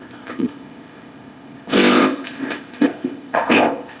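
Hand tools and fixture parts handled on a wooden table: a few light clicks, then one loud knock about two seconds in and a quick couple more near the end.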